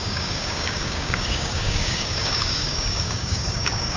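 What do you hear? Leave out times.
Homemade radio-controlled boat's motor and propeller running with a steady high whine.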